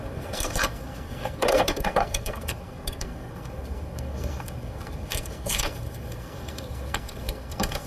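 Irregular light clicks and knocks as the Mk4 Golf's spark plug wires and their rubber boots are tugged loose and handled behind the intake manifold, with a sharper knock just under one and a half seconds in and another about five and a half seconds in.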